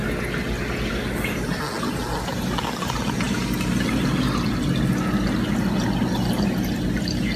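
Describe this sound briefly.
Aquarium filter water splashing and trickling steadily into the tank, over a low hum.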